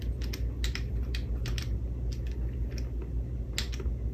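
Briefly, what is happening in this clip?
Small irregular metal clicks and ticks of a hex nut driver turning the wheel nut on an RC crawler's rear axle, drawing the wheel hex onto the axle pin until it seats, over a steady low hum.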